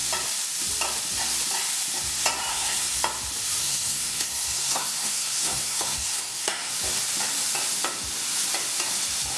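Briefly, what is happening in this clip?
Chopped onions sizzling in hot ghee, stirred with a spatula that scrapes and clicks against the pan.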